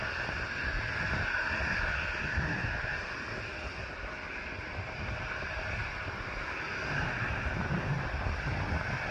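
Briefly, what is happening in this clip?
Boeing 777-300ER's GE90-115B turbofans at takeoff thrust, heard from behind as it rolls down the runway: a steady, loud jet rumble with a deep low end.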